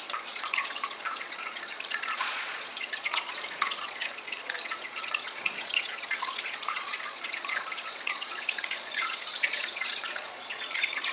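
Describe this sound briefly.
A thin stream of water trickling and dripping steadily into a shallow ceramic water basin, a continuous run of small splashes on the water surface.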